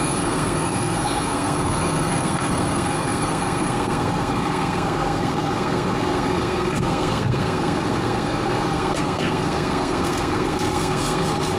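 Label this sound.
workshop tools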